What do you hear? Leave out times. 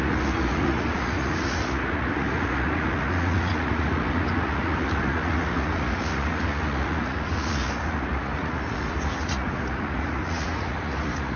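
Steady noise of busy main-road traffic passing continuously, a constant rumbling wash with no single vehicle standing out.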